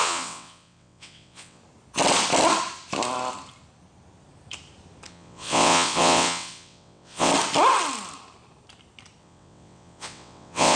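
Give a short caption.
Air impact wrench hammering loose the ring gear bolts on a differential carrier.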